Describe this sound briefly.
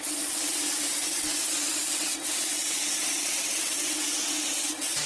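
HVLP spray gun driven by an Apollo Pro 5 LE five-stage turbine, spraying primer: a steady airy hiss over a faint steady hum, briefly breaking off several times between passes.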